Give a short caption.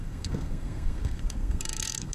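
Fishing reel being cranked in stop-start bursts.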